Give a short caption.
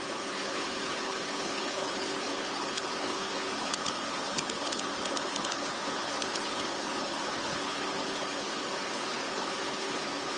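Steady whirring hum and hiss of marine aquarium pumps and filtration.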